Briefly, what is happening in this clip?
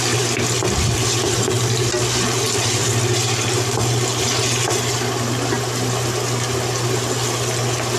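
Chicken gizzards, onion and garlic sautéing in a nonstick wok, a light sizzle.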